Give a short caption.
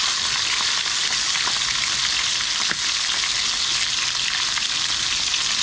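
Raw chicken leg quarter frying in hot oil in a small pan: a loud, dense, steady sizzle with fine crackle.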